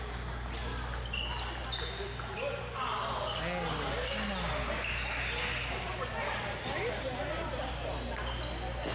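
Celluloid-style plastic table tennis balls clicking off paddles and tables in irregular rallies, several at once, over a steady low hum. Voices talk in the background, loudest in the middle.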